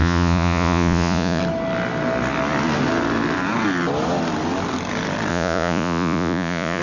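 Motocross dirt bike engines revving hard through a dirt corner. The engine note climbs and drops again and again, with one held high note for a moment about a second in.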